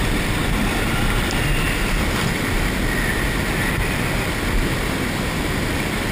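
Steady rush of flowing river water, with a low rumble of wind on the microphone.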